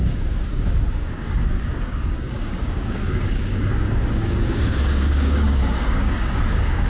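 City street traffic: a steady low rumble of passing vehicles, with one going by louder from about four and a half to six and a half seconds in.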